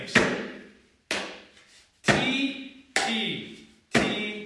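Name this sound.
hand drum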